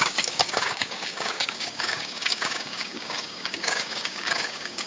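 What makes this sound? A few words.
horse hooves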